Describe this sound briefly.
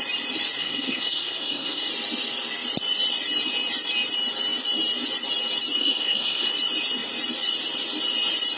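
Enchen Blackstone 3 rotary electric shaver running against the skin, its steady motor hum mixed with the fine crackle of its three floating heads cutting stubble on the neck and cheek.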